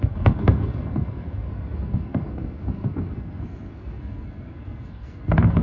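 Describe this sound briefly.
Distant aerial fireworks shells bursting in a run of booms and pops over a steady low rumble.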